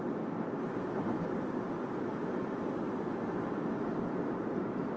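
Steady road and tyre noise inside the cabin of a car driving on the highway, an even rumble and hiss with no breaks.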